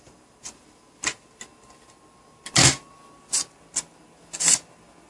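Computer keyboard keys pressed one at a time, sharp separate clicks at uneven spacing with the loudest about two and a half seconds in, then a quicker run of taps near the end. The keys are working the boot loader's startup-volume menu to choose the Windows partition.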